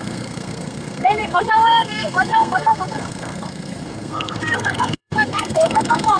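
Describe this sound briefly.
Steady drone of a moving river boat's engine with water rushing along the hull.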